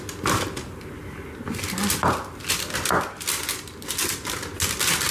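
Chopped vegetables being tipped onto a parchment-lined baking pan and spread around by hand: parchment paper crinkling and pieces tapping onto the tray, with two sharp knocks a little under a second apart near the middle.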